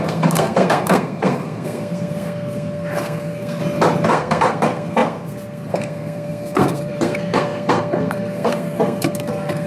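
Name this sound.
stitch cutting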